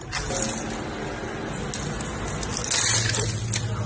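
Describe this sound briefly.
Kitchen handling noises as meat is worked by hand: scrapes and light knocks over room noise.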